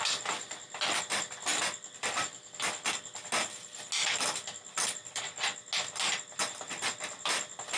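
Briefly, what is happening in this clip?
Irregular small clicks, taps and scrapes of hands fitting a small refractor telescope's tube onto its alt-azimuth mount and turning the fixing screws, with a few denser clusters of clicks.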